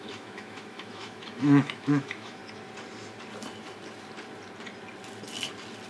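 A person eating: faint ticks and clicks of chewing and eating, with two short closed-mouth 'mm-mm' hums about one and a half seconds in.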